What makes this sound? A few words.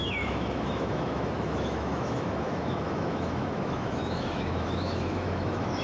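bird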